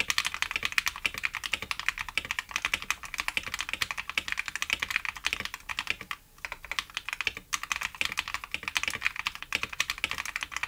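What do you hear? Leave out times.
Continuous fast typing on a DROP Expression Shinai mechanical keyboard fitted with lubed Akko Cream Yellow linear switches on an aluminium plate, with tape under the PCB: a dense run of key clacks with a few brief pauses.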